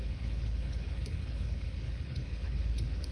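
Steady low room hum with a few faint, light ticks scattered through it, as a paint-covered pine cone is pressed onto paper.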